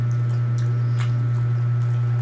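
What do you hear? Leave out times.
Close-up mukbang eating sounds: wet squishing, chewing and lip-smacking with scattered sharp clicks as kinilaw and rice are eaten by hand. A steady low hum runs underneath and is the loudest sound.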